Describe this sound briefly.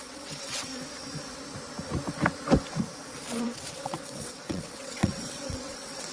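Honeybees from an opened hive buzzing in a steady hum, a colony stirred up as its hive is worked for honey.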